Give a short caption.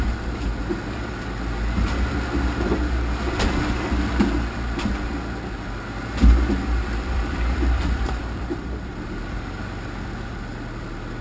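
Off-road vehicle engine running at low speed while crawling over a rocky trail.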